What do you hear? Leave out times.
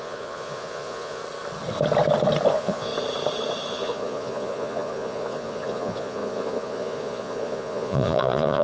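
Scuba diver breathing through a regulator underwater.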